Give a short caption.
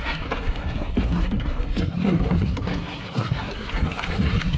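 Water sloshing and splashing around a small wooden fishing boat, with scattered knocks against the hull and a steady low rumble.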